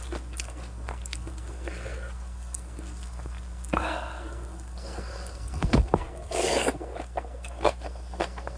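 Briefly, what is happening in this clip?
Close-miked chewing and crunching of kimchi with wet mouth clicks, broken by three loud slurps of thin wheat noodles in broth.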